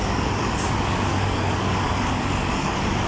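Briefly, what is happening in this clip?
Steady road traffic noise: a continuous wash of passing vehicles.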